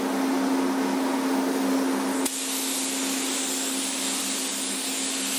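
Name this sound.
spray gun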